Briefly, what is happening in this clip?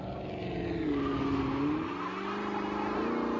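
Chevrolet Camaro engine revving hard through a burnout, loud, its pitch dropping and climbing back up a couple of times as the rear tyres spin.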